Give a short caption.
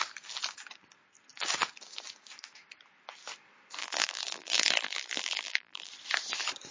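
Clear plastic binder sleeves and sticker sheets crinkling as the pages of a ring binder are flipped and handled, in several bursts with short pauses.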